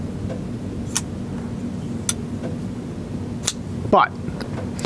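Real Steel front-flipper folding knife being flicked open and shut: a run of sharp metallic clicks about a second apart as the blade snaps past its detent, with a louder short sweep about three and a half seconds in.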